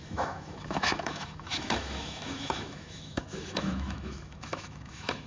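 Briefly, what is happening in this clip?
Hands handling an Ecovacs Deebot robot vacuum's plastic charging dock.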